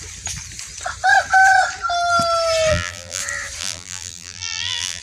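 A rooster crowing once, about a second in: a long call that falls slightly over its drawn-out last part. Near the end comes a short wavering bleat.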